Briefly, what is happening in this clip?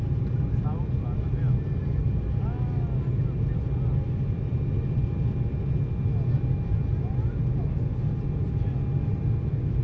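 Cabin noise of an Embraer 195 airliner in the climb after take-off: the steady low roar of its GE CF34 turbofans and the airflow, with two thin engine tones held steady through it.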